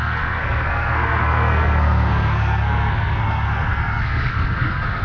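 A motor vehicle passing on the road, its engine hum and tyre noise swelling to a peak about halfway through, then easing off.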